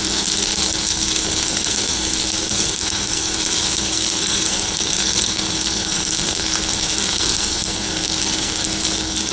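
Banana pancake frying in a nonstick pan, its second side cooking after the flip: a steady, soft sizzle with fine crackles. A faint steady hum sits underneath.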